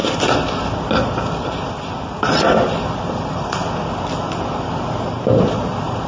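Chef's knife and a white onion knocking and tapping on a wooden cutting board as the onion is halved and handled: scattered sharp taps, with two louder knocks near the end.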